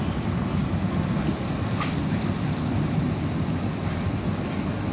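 Steady low rumble of the KM Sinabung passenger ship's engines and propeller wash as it manoeuvres alongside the quay, with one short click about two seconds in.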